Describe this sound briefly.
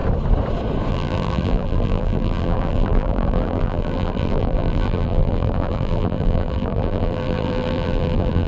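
Helicopter lifting off and climbing away, its rotor and turbine noise loud and steady.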